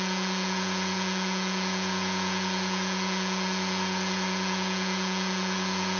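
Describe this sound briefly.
Akafusion Akatherm CB315-U electrofusion welder humming steadily while it delivers a weld cycle into a 20-ohm load resistor, a normal, trouble-free weld. It is played fast, which raises the pitch of the hum.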